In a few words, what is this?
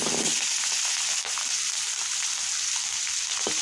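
frying food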